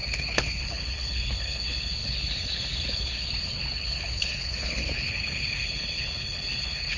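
Night insect chorus: a steady, high-pitched, unbroken trilling, with a single sharp click about half a second in.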